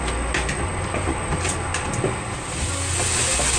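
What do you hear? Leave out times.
Black bean chili sauce sizzling in a stainless steel pan while a wooden spatula stirs and scrapes it, with light knocks of the spatula against the pan.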